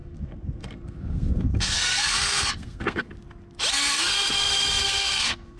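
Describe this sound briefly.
Cordless drill/driver driving Phillips screws into a plastic bumper spoiler: three runs of motor whine, each rising in pitch as it spins up.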